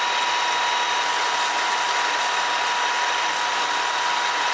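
Milling machine spindle running steadily with a drill bit while drilling rivet holes in an aluminium plate: an even hiss with a steady high whine.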